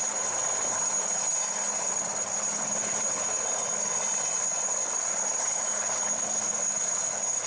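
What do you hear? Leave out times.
IAR 330 Puma twin-turbine military helicopter hovering low, its engines and rotors running steadily with a high, steady turbine whine over the noise.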